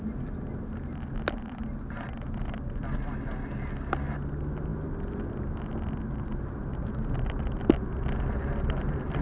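Car being driven, heard from inside the cabin through a dashcam: a steady low engine hum and road rumble, with a few sharp knocks about a second in, around three and a half seconds in and about seven and a half seconds in.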